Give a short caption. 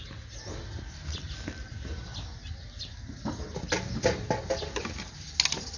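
A puppy eating rice out of a plastic tub.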